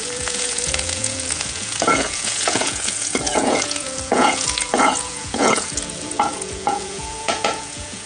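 Chopped garlic sizzling in hot oil in a coated kadhai. A steel ladle stirs and scrapes against the pan in a run of strokes from about two seconds in until about seven seconds in.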